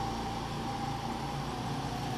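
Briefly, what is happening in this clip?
Go-kart motor running steadily while driving laps, heard from on board: a steady whine that drifts slightly up and down in pitch over a low rumble.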